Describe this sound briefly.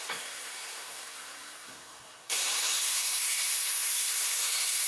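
Handheld circular saw cutting through a sheet of plywood. After a few light clicks.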